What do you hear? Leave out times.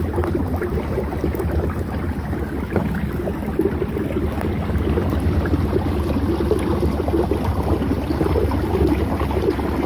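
A kayak's motor running steadily with water rushing and gurgling along the hull.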